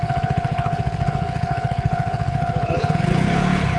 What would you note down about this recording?
In the railway level road, Traffic sound, Train traveling through, Zoom H6 +Rode NT4